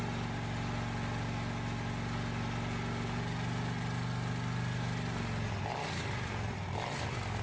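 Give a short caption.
Indian Chieftain V-twin through V-Performance twin slip-on mufflers.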